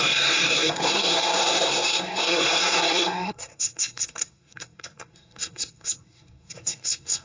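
A small table saw runs and cuts through a PVC plate for about three seconds, its motor pitch wavering under the load. Then come a series of short scrapes, two or three a second, as a blade shaves the burrs off the cut plastic edge.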